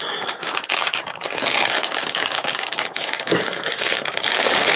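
Mail packaging crinkling and rustling as it is pulled and torn open by hand, with many small crackles throughout and loudest shortly before the end.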